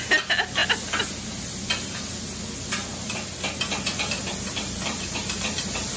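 Sliced steak sizzling on a flat-top griddle while two metal spatulas chop and scrape through it, making rapid, irregular clicks against the steel plate as a Philly cheesesteak's meat is cooked. A steady low hum runs underneath.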